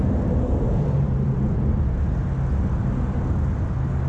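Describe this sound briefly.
Small boat outboard motor running steadily at low speed, a constant low hum.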